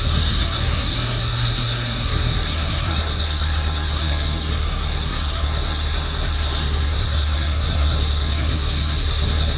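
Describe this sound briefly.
Piston engine and propeller of a light single-engine airplane droning steadily in flight, heard from inside the cockpit.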